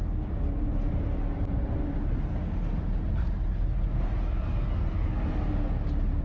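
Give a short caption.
Fishing boat's crane machinery and engine running steadily with a low rumble.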